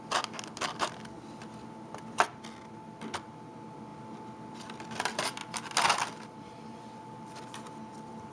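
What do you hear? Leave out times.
Clear plastic blister tray crackling and clicking in irregular bursts as it is handled and flexed.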